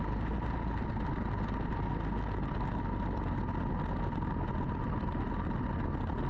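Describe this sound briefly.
Quarter midget race car's small single-cylinder four-stroke engine running close to the microphone, a steady drone with a constant whine on top.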